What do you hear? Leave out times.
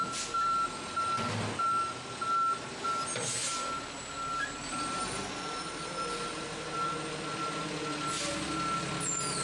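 Automated side-loader garbage truck running, with several sharp clanks and bangs from its lifting arm and the cart it handles.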